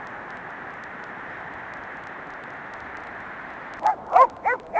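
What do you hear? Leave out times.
Dogs barking.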